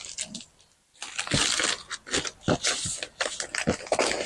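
Paper sewing patterns and their envelopes being handled and shuffled in a box: irregular rustling and crinkling of paper, starting after a short pause about a second in.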